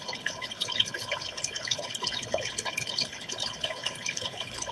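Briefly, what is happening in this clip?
Aquarium water trickling and dripping steadily, a continuous patter of many small splashes.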